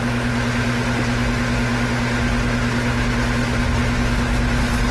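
Steady low electrical hum with an even hiss, a small motor or appliance running, with a low rumble swelling slightly near the end.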